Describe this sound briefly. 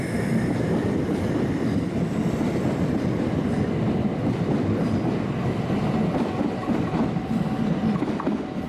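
Two coupled Southeastern Class 375 Electrostar electric multiple units coming into the station, getting steadily louder. A high steady squeal and a whine rising in pitch run over the rumble and clatter of wheels on the rails.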